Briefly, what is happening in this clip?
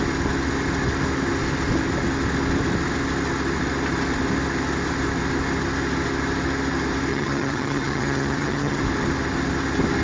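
Loader engine running steadily while it drives a hydraulic pan concrete mixer that is churning sand and cement, with a few sharp knocks along the way.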